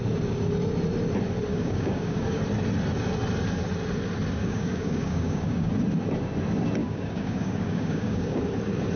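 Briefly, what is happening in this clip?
A train of stainless-steel passenger coaches rolls slowly past at close range, wheels rumbling with occasional clicks over the rail joints.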